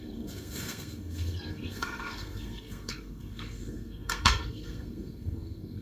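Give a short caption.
Birds chirping faintly, with scattered sharp clicks and knocks.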